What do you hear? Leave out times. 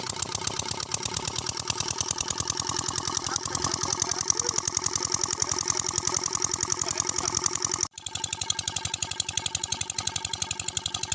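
Small diesel pump-set engine running steadily with a rapid, even thudding beat as it drives a water pump.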